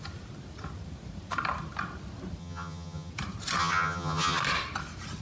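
A puppy's claws clicking and scrabbling on a hardwood floor in a few short irregular bursts, the loudest about three and a half to four and a half seconds in.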